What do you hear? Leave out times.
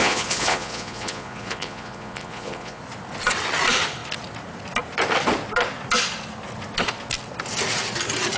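Roofing slates clinking and clattering as they are handled and set in place, with scattered sharp taps.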